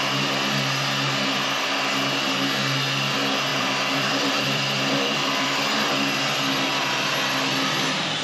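Electric machine polisher running steadily as it buffs the truck's paint during paint correction. About seven and a half seconds in it is switched off, and its whine falls away as the motor spins down.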